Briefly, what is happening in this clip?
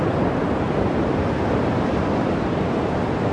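Ocean surf breaking on a sandy beach.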